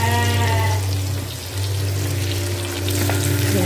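Salted tilapia frying in hot oil in a wok: a steady crackling sizzle, with a spoon turning the fish in the oil near the end. A brief pitched sound comes near the start and again near the end.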